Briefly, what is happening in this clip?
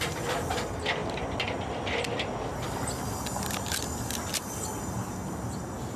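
City street ambience: a steady wash of traffic noise with a few short, sharp clicks or taps over it.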